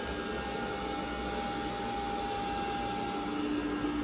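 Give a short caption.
Window-cleaning robot's suction fan running steadily with a hum and a whine as the robot crawls down the glass, its suction holding it to the pane.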